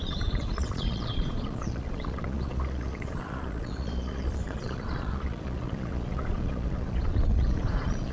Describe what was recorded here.
outside Nottington Church mid day early spring